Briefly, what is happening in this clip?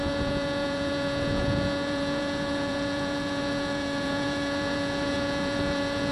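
Hubsan Spyhawk's electric motor and propeller whining steadily at cruise throttle, as heard from the camera on board the plane.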